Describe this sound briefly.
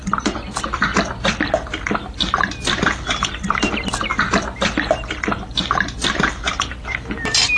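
Wet concrete slurry pouring from a miniature cement mixer drum and splattering into a hole, an irregular patter of small wet smacks and drips.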